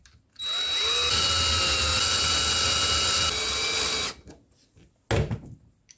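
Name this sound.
cordless drill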